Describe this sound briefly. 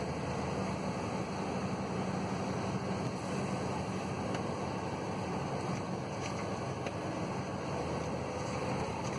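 Engine and road noise of a moving road vehicle heard from inside its cabin: a steady low drone with tyre rumble.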